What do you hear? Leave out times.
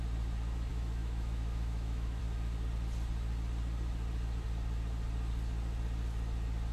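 Stock exhaust of a 2005 Cadillac CTS-V's LS6 small-block V8 idling steadily after a cold start.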